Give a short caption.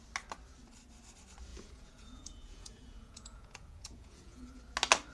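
Plastic clicks from a Rapoo X1800 wireless mouse being handled and set down.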